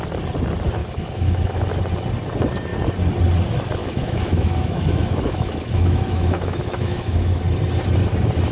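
Small fishing boat's engine running underway, a steady low rumble, with water rushing past the hull and wind buffeting the microphone.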